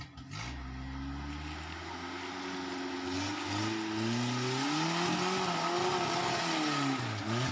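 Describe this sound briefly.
Off-road jeep's engine revving under load as it climbs a steep dirt track, its pitch rising and falling with the throttle. It grows louder as the vehicle comes closer.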